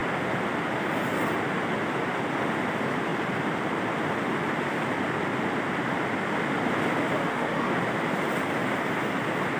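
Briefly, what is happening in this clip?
Rain falling on a plastic-film greenhouse roof, a steady even hiss.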